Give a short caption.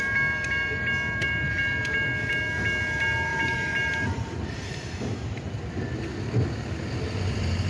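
Train rolling through a road grade crossing, wheels and cars rumbling and clattering.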